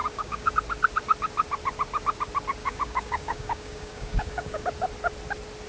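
Syrian hamster giving a rapid run of faint, high squeaks, about eight a second, as she sniffs; the squeaks thin out and drop lower near the end. It is an unusual sniffing squeak for which the owner found no cause: she was not trapped or injured and breathed normally.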